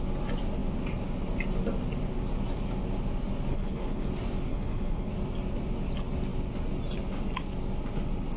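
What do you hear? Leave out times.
Steady low hum of the restaurant room, with a couple of faint steady tones in it, broken by scattered small clicks and taps from eating at the table.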